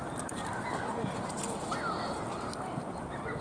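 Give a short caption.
A cat licking a squeeze-tube lickable treat from a hand, with small sharp clicks of its tongue, over a steady background rush; short bird calls sound now and then in the background.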